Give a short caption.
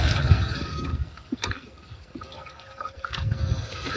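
Muddy water sloshing and gurgling as a plastic water pot is dipped into a shallow field channel and filled, with a few light knocks of plastic.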